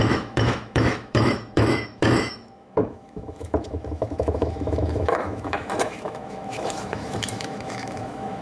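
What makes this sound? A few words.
hammer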